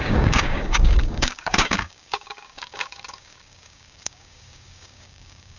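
Wind rushing over the onboard camera's microphone as a 1/3 scale I.Q.S.Y. Tomahawk model rocket comes down under its parachute, then two loud impacts about a second in as it hits the ground, followed by a few faint clicks and rattles as the airframe settles.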